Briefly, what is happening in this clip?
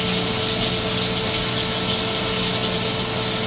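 Haas VF-6 vertical machining center milling under flood coolant: the steady hiss and splash of coolant spray over the hum of the running machine.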